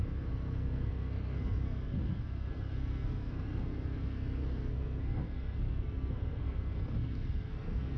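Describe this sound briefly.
Motorcycle engine running steadily while riding, heard from on the bike.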